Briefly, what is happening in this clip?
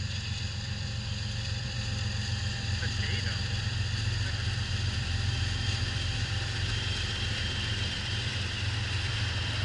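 BNSF freight train passing close by.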